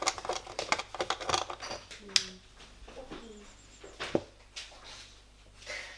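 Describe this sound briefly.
Kitchen clatter: scattered knocks and clinks, with brief faint voices.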